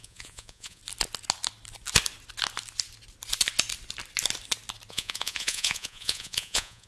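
Scissors snipping into a small printed cardboard box held close to the microphone, the card tearing and crinkling in a quick run of sharp snips and crackles that begins about half a second in, the sharpest snap about two seconds in.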